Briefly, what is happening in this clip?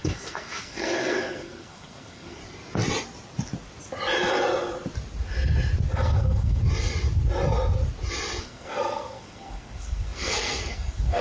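A man breathing hard to recover after sledgehammer work.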